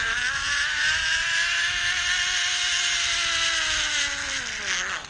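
Zipline trolley pulleys running along a steel cable: a loud whine over a rushing hiss that rises in pitch as the ride picks up speed, holds steady, then falls and fades about four and a half seconds in as the trolley slows.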